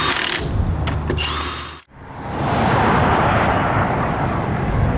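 Pneumatic impact wrench running on a camper wheel's lug nuts in two bursts, a long one and then a short one, each whining up to a steady pitch. After a sudden cut, a broad rushing noise swells and slowly fades.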